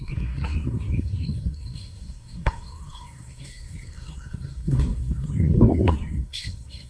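A basketball bouncing on an outdoor court, with sharp single knocks about two and a half seconds in and a few more near the end as the ball is dribbled and shot at the hoop. Under them, wind rumbles on the microphone and birds chirp.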